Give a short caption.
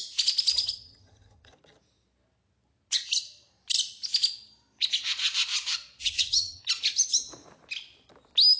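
Long-tailed shrike calling.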